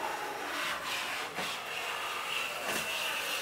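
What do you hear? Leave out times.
Siegley StS #7 jointer-size bench plane cutting long shavings off a straight-grained pine board.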